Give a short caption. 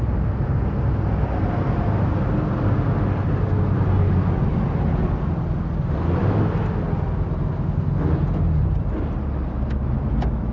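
Road traffic.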